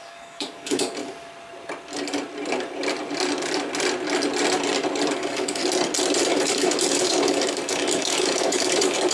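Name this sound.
lathe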